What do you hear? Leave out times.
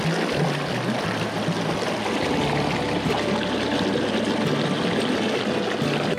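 Flowing river water, a steady rush of noise.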